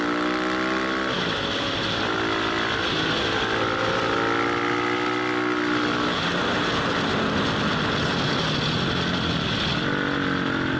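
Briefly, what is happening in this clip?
Motorcycle engine heard on board at speed, revving up through the gears again and again and dropping back between pulls, with a steady rush of wind over it.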